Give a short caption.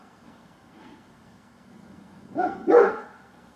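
A dog barking.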